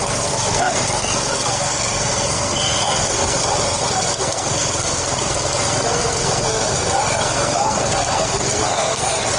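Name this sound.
motorbike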